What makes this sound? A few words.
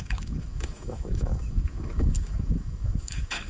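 fishing commotion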